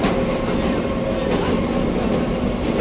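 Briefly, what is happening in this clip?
Passenger train running, heard from inside the coach by the window: a steady rumble of wheels on rails, with a few sharp clacks from rail joints.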